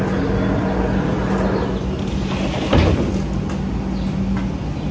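A single wooden knock about three seconds in, as a roof board is set against the gazebo's wooden rafters, over a steady low hum.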